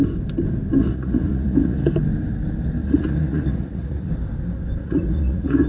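City street ambience at an intersection: a steady low traffic rumble with scattered light clicks and ticks.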